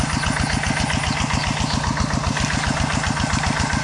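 Small single engine running steadily at low speed, an even rapid putt-putt of about ten beats a second.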